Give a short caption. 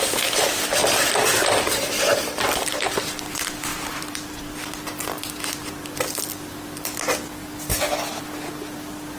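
Hands rummaging in a cardboard box of 18650 lithium-ion cells.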